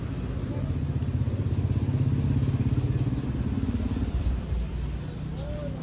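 A motor vehicle's engine passing close by, a low hum that grows louder to a peak about halfway through and then fades.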